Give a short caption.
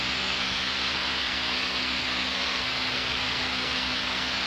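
Wall-mounted electric fan running: a steady rushing hiss with a faint low hum underneath.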